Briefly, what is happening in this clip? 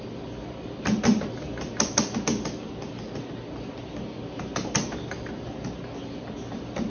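Hands pressing crumbly tart dough into a fluted tart pan: irregular light taps and clicks, coming in small clusters.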